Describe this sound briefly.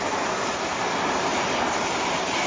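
Long intermodal freight train hauled by an electric locomotive rolling past: a steady, loud rumble and hiss of wagon wheels on the rails.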